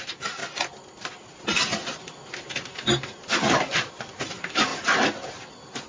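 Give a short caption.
Steel trowel scraping and tapping cement mortar on hollow clay bricks as they are laid, in quick irregular clusters of sharp scrapes and clicks with short pauses between.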